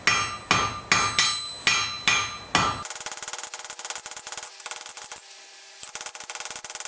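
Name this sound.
hammer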